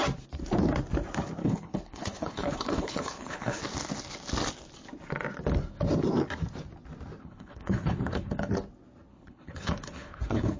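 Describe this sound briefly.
Handling and unwrapping a shrink-wrapped cardboard box of hockey cards: plastic wrap crinkling and scraping.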